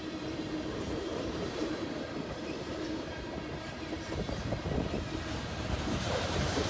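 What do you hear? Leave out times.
Manifest freight train's cars rolling past at close range: a steady rumble of steel wheels on rail with clicks of wheels over rail joints and a steady low hum underneath.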